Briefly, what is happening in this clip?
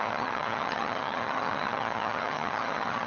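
TTC streetcars, a CLRV and a Flexity Outlook, moving slowly through a turning loop over a steady background rumble.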